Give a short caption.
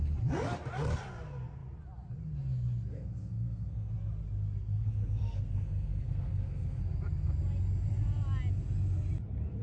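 A supercar engine.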